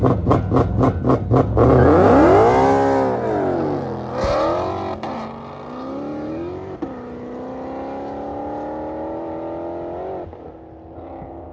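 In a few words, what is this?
car engine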